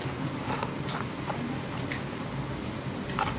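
Scattered light clicks and taps of small plastic toy pieces being handled and set down, a few separate ticks over a steady background hiss.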